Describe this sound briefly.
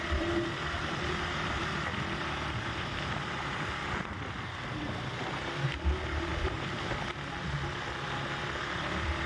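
Motorcycle riding along a rough gravel road: the engine runs steadily under wind and tyre rumble, with a few jolts from the uneven surface.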